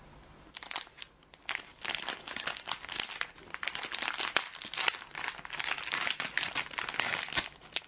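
Thin clear plastic film wrapper of a packaged kimbap roll crinkling as it is pulled and peeled open by hand, starting about a second in.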